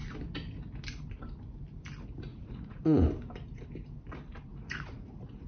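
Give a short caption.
A man chewing sauced boneless chicken wings close to the microphone: quiet, irregular wet mouth clicks and smacks.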